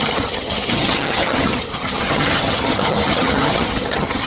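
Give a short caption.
Rustling and crinkling of a plastic fruit bag being pulled over a jackfruit on the tree.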